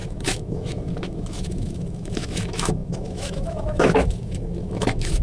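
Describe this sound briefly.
A hand kneading soft mashed potato dough in a steel bowl: faint, irregular squishes.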